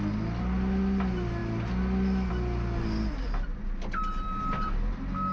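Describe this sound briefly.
JCB 3CX backhoe loader's diesel engine working, its pitch rising and falling under load.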